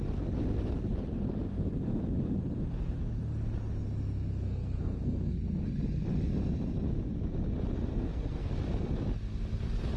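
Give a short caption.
KTM 1290 Super Duke's V-twin engine running at road speed under heavy wind noise buffeting the microphone.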